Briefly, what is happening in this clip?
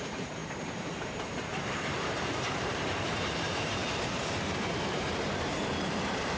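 CSX intermodal freight train's well cars rolling past on the rails, with a steady rumble and clatter of wheels over the track.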